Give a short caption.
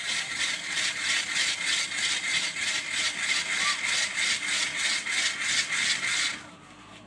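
Hand-cranked ice-shaving machine shaving a block of ice into crushed ice.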